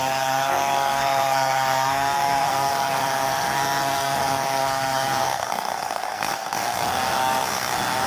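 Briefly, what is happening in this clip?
A large two-stroke chainsaw running at high revs, bucking a mahogany log, its pitch wavering as the chain bites and frees.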